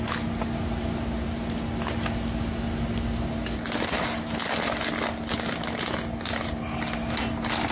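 Thin plastic bag crinkling and rustling in irregular crackles as it is unwrapped by gloved hands, starting about halfway in, over a faint steady hum with a few light clicks before it.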